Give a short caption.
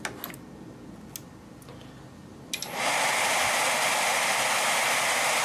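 Power cord clicking into a Blue Coat ProxySG 810 server.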